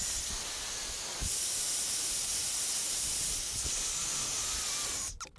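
Handheld hair dryer blowing, a loud steady rushing hiss. It grows louder nearly one and a half seconds in, eases back about three and a half seconds in, and cuts off about five seconds in.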